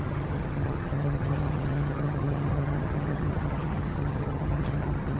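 Steady road and engine noise of a car driving at an even pace, a low rumble with no sharp events.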